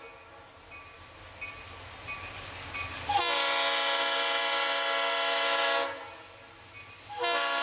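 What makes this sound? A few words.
train horn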